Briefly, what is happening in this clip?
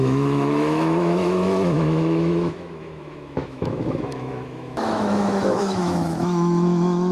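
Rally car engine accelerating hard.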